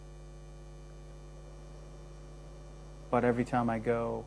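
Steady electrical mains hum, with a man's voice speaking briefly near the end.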